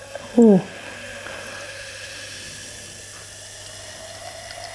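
Coca-Cola poured from a can into a tilted glass, fizzing as it lands. A faint tone rises slowly as the glass fills.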